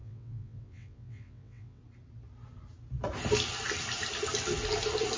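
Bathroom sink tap running into the basin for about three seconds, starting about three seconds in and cutting off sharply just before the end, as the razor and face are rinsed. Before it, a few faint scraping strokes of a safety razor on stubble.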